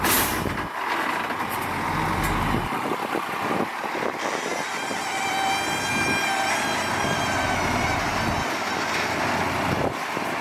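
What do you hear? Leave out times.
Heavy diesel construction machinery, dump trucks and a crawler bulldozer, running and working steadily.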